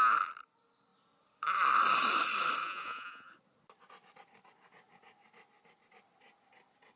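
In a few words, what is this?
dog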